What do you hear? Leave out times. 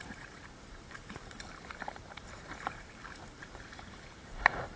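Small waves lapping, with scattered light splashes and ticks as a hooked garfish thrashes at the surface.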